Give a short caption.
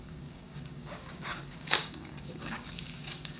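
Packaging of a trading-card hanger box being torn open and crinkled, with scattered sharp snaps and taps as it and the cards are handled.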